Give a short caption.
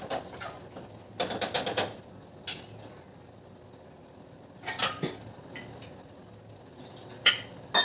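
Metal spoon scraping and knocking inside an aluminium pressure cooker as the curry is stirred, in scattered clatters.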